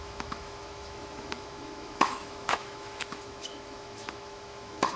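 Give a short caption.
Tennis ball struck by a racket on forehand groundstrokes.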